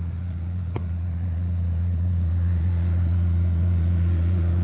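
Road traffic from a nearby highway with a steady low hum, growing slowly louder through the second half as vehicles pass. A single sharp click about a second in.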